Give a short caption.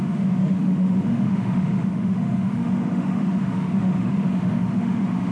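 A steady, unbroken low mechanical hum.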